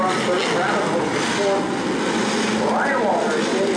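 A pack of modified stock car racing engines running at speed through a turn. Engine pitches rise and fall as cars pass, with one clear rise and fall about three seconds in.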